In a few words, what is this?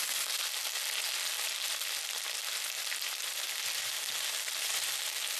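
frying food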